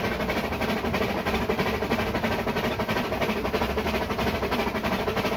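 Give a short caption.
Kerr Stuart Wren-class narrow-gauge steam locomotive 'Peter Pan' working hard up a steep gradient, its exhaust beating in a fast, steady chuff.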